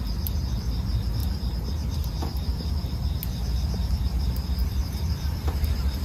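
Steady high-pitched insect trill, pulsing evenly, over a constant low rumble, with a few faint scattered ticks.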